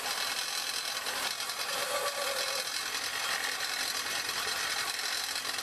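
Bench belt sander running steadily while PVC pipe ends are pressed onto the belt, a dry, even grinding rasp as the pipe ends are squared and smoothed.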